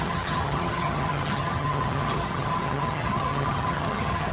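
Steady low rumble of an Airbus A220-300's cabin with a thin steady hum over it, and a few light knocks, the loudest about half a second in, as a hand handles the seat's leather headrest.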